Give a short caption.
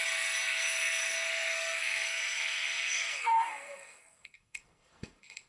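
Air hissing steadily out of the valve of a Sea to Summit Ultralight Deluxe inflatable pillow as it is squeezed to deflate it, with a faint whistle in the rush of air.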